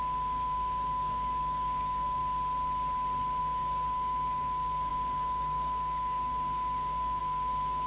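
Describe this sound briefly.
A steady 1 kHz test tone with a faint overtone an octave up, from the loudspeaker of a 1981 Major 3000 FM CB radio as it receives the signal generator's tone-modulated test signal during alignment.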